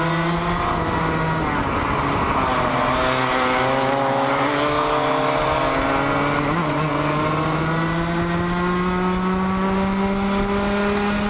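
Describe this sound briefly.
Racing kart engine at full load on track.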